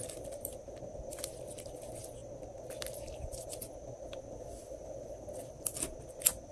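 Glossy pink glitter slime being stretched and let fall, giving scattered faint sticky crackles and pops, the loudest a few clicks late on, over a faint steady hum.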